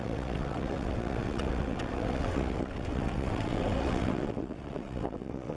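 Wind buffeting the microphone aboard a moving boat, over a steady rush of engine and water noise. It eases a little near the end.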